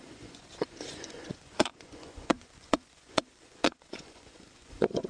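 A run of about six sharp knocks or snaps, unevenly spaced roughly half a second apart, with a few weaker ones near the end.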